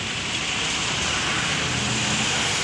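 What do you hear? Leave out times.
Steady background hum of distant road traffic.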